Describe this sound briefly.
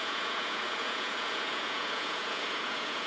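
Handheld propane torch burning with a steady hiss as its flame plays on a steel plate.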